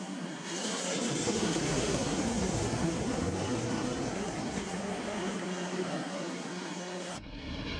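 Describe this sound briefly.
Surf breaking and washing up the beach, with wind on the microphone, swelling and fading and broken by two abrupt cuts.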